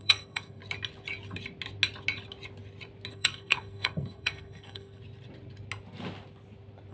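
Metal spoon stirring sauce in a ceramic bowl, clinking and scraping against the bowl several times a second; the clinks thin out after about four and a half seconds.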